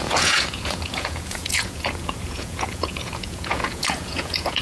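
A person chewing food close to the microphone, with irregular crunches and wet mouth clicks.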